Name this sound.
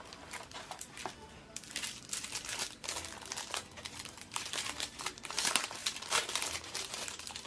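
plastic bag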